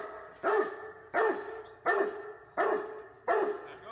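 Cane Corso barking steadily at a decoy during personal-protection work, about one and a half deep barks a second, each trailing off in the echo of a large warehouse.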